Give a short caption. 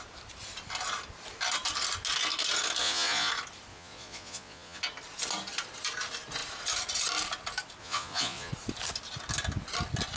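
Baling wire being twisted and wrapped by hand around a copper propane pipe on a small engine: irregular metallic clinks, scrapes and rattles.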